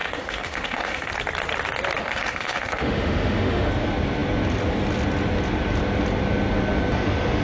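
A small group claps for about three seconds, the claps growing louder. It stops abruptly and gives way to a steady hum with a few faint steady tones from the surrounding refinery plant.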